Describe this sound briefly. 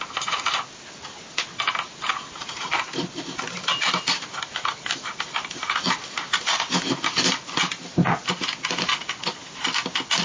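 Irregular small clicks, taps and scrapes of hand disassembly of a twin-bell alarm clock: small metal nuts and parts handled and set down and needle-nose pliers working on the bell mounts.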